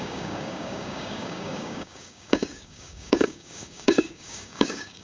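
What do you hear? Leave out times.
A heavy cleaver chopping lamb meat and bone on a wooden board.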